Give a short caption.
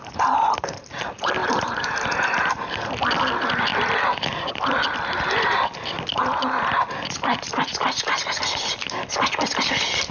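Close-miked ASMR whispering with no clear words, mixed with a dense rustling from fast hand movements right by the microphone.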